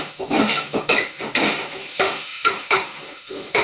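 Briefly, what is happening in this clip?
Food sizzling in a frying pan on a gas stove.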